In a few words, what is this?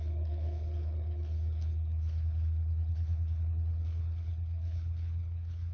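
motor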